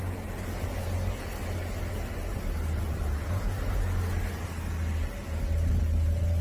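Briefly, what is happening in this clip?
Porsche 911 (992) Carrera 4S Cabriolet's twin-turbo flat-six heard from the open cockpit under way, with wind rush.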